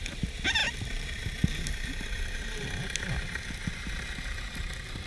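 Underwater ambience recorded through a diver's camera during a breath-hold dive: a low rumble of water movement with scattered clicks and crackles, and a brief warbling chirp about three-quarters of a second in.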